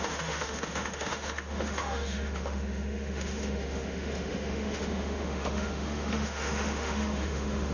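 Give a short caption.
Tracked hydraulic excavator's engine running steadily while its demolition grab crushes and tears apart a shack of wooden boards and corrugated sheet metal, with repeated irregular cracking, crunching and scraping of wood and metal as debris drops into a steel skip container.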